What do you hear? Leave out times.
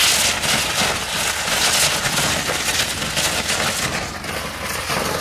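Ultra-high-pressure water jet of an Aquajet Aquacutter 710V hydrodemolition robot blasting concrete: a loud, dense hiss full of rapid crackling as the jet breaks up the concrete.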